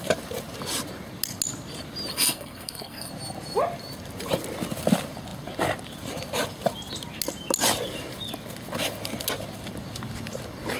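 A dog making a few brief whimpers. Two pairs of sharp clicks are louder than the whimpers, one pair about a second in and another about seven seconds in.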